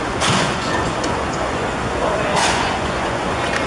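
Two short thumps of a football being kicked on a grass pitch, about half a second in and again about two and a half seconds in, over a steady outdoor background hiss.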